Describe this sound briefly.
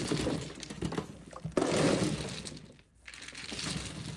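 Melamine mahjong tiles tumbling out of a cardboard box and clattering onto the table and against one another, in repeated bursts of loud clatter.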